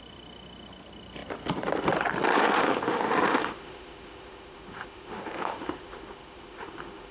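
Cardboard puzzle box handled and turned in the hands: rustling and rubbing for about two seconds, loudest near the middle, followed by a few light taps and clicks.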